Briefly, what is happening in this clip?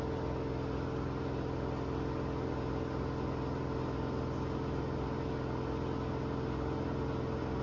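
LG front-load washing machine in its high-speed spin, the drum and motor giving a steady hum with a few steady tones above it that hold at one speed.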